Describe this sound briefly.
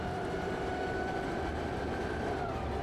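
Cabin sound of a 2011 New Flyer D60LFR articulated bus's Cummins ISL9 diesel and Allison B500R transmission under way.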